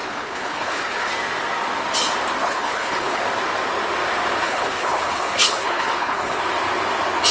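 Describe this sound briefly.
Diesel trucks running slowly in a line of heavy traffic, a steady engine noise, with three short sharp air-brake hisses.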